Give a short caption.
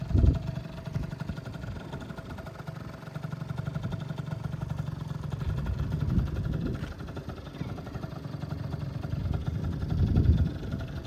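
Yamaha Super Jog ZR scooter's two-stroke engine, bored up to 70cc, idling.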